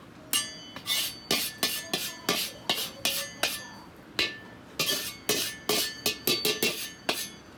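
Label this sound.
wok ladle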